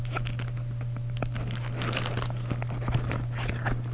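Plastic packaging crinkling and rustling as it is handled during unpacking, in an irregular string of small crackles, over a steady low hum.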